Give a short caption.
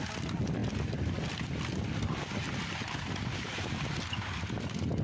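Wind buffeting the microphone.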